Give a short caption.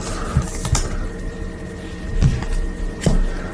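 Baseball trading cards and pack wrappers being handled on a table: faint, scattered clicks and taps of card stock.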